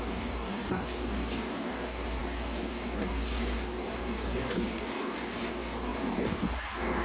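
Steady low hum and hiss, the background noise of a phone recording made in a quiet house, with a few faint clicks.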